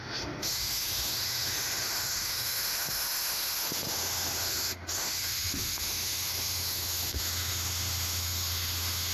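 Aerosol can of Fluid Film undercoating spraying in one long steady hiss, starting about half a second in, with one short break about halfway through.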